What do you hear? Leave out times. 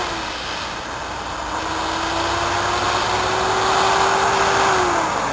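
C-5 Galaxy's four turbofan engines on landing approach.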